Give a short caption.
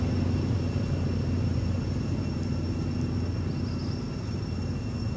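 Low, distant engine-like rumble that slowly fades away, over a steady high insect drone.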